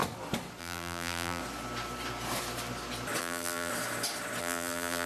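Noodle-making machinery hums steadily, with two sharp knocks near the start as a roll of noodle dough sheet is set onto the sheeting rollers. A little after three seconds the sound changes to a dough mixer running, tumbling crumbly noodle dough in a stainless steel hopper.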